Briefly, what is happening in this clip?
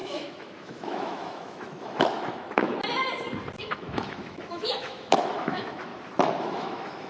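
Padel rally: the ball is struck back and forth with padel rackets and rebounds off the glass walls of the court.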